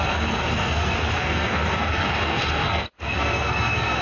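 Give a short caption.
Diesel locomotive engine running close by: a steady low throb with a constant high whine over it.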